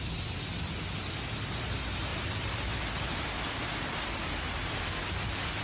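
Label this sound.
waterfall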